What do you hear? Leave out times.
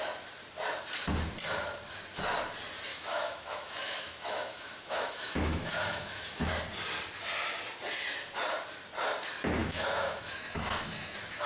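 One-arm kettlebell long cycle reps on a rubber mat.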